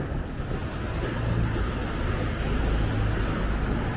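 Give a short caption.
Outdoor city ambience: a steady background hum of traffic.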